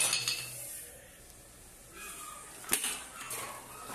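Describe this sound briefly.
Metal and plastic clanking and clattering from a washing machine's stainless-steel wash basket and its broken plastic pieces, as the basket, seized on by salt corrosion, is broken apart and pulled out.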